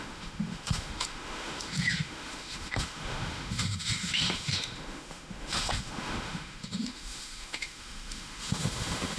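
Metal pot lid clanking against a cooking pot on a campfire: a few sharp knocks spread over the first six seconds. Near the end a steady hiss comes from the uncovered, steaming pot.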